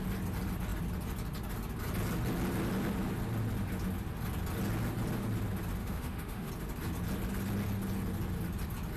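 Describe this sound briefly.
Stock race car's V8 engine idling loudly while the car sits in gear, waiting to pull out.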